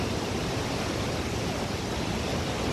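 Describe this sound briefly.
Steady rush of white water churning over rock rapids, with a low rumble of wind on the microphone.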